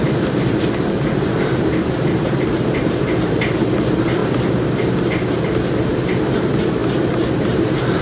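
Pencil shading on the paper of a coloring-book page: faint, quick, short scratchy strokes a few times a second, with a faint steady hum underneath.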